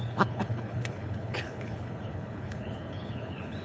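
Low steady hum of the boat's electric trolling motor, with a few light clicks in the first two seconds and faint bird chirps in the second half.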